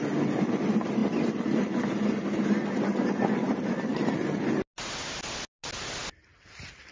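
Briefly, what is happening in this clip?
Car driving along a dirt road, heard from inside the cabin: steady engine and tyre noise.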